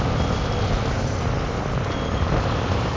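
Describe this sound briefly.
Steady low rumble of wind on the microphone and road noise from a moving motor scooter in city traffic, its engine running underneath.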